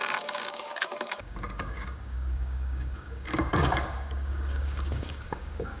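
Light clicks and scrapes of a camshaft position sensor being pushed and worked out of its bore in the cylinder head. There is a sharper knock about three and a half seconds in, and a low steady hum underneath from about a second in.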